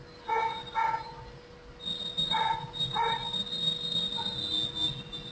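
Four short, faint pitched animal calls in two pairs, the calls in each pair about half a second apart, with a steady high whine in the middle stretch.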